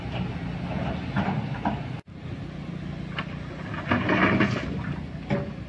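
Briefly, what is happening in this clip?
Construction-site machinery: heavy diesel equipment such as an excavator and dump trucks running steadily, with intermittent knocks and clatter.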